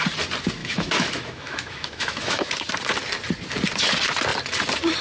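Someone rummaging through a wooden box on a bedside table: irregular small knocks and clicks with rustling.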